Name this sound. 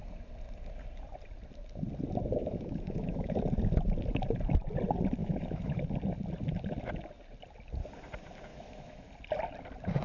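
scuba bubbles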